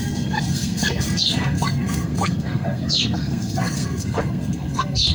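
Birds clucking softly in short notes and giving a few quick high falling chirps, over a steady low background rumble.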